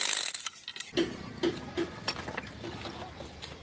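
Corded electric impact wrench running briefly on a gearbox housing bolt, for under a second. About a second in, a low steady hum takes over, with a few light metal knocks.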